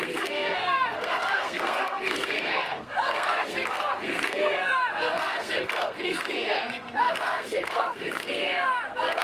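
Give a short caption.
A large crowd of demonstrators chanting a slogan together in Portuguese. It is loud and continuous, with many voices overlapping and short dips between the repeated phrases.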